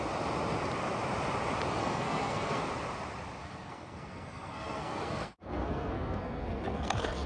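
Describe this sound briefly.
Sea waves breaking and washing up a sandy beach, the surf swelling and ebbing.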